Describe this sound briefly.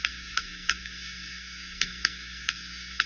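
Chalk tapping and striking on a chalkboard as words are written: about eight short, sharp clicks at uneven intervals, with near silence between them.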